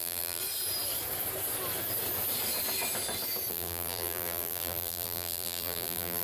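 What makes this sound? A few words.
freight train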